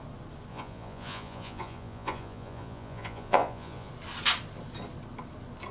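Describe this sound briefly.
Irregular light clicks and taps of small hand tools and a metal tin handled on a wooden workbench.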